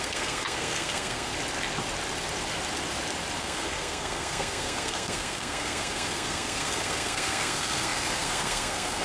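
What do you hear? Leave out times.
Four-door Jeep Wrangler creeping slowly up a steel teeter-totter ramp, its engine faint under a steady outdoor hiss.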